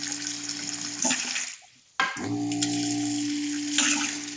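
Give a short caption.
LT130 CNC quantitative liquid filling machine running automatic fill cycles: its pump hums steadily while liquid streams out of the nozzle with a hiss.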